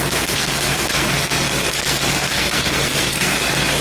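Broth-dipped corn tortillas topped with cheese and shredded beef sizzling on a cast iron griddle: a steady frying hiss with frequent small crackling pops.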